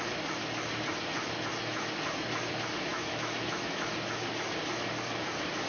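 Paper-processing machine running steadily, a fast even clatter of several strokes a second over a constant mechanical whir and low hum.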